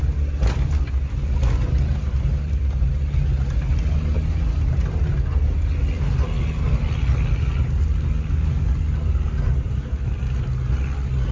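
Land Rover Discovery 2 engine running steadily at low revs, heard from inside the cabin as the vehicle crawls up a rocky track. There are two sharp knocks about a half and one and a half seconds in.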